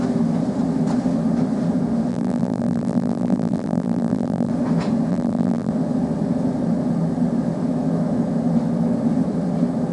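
A steady low rumble, with two faint sharp clicks: one about a second in and one about halfway through.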